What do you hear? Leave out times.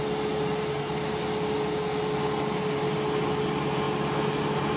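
Cessna 172SP's fuel-injected four-cylinder Lycoming IO-360 engine and propeller running steadily in flight, heard inside the cockpit as an even drone with a constant humming tone.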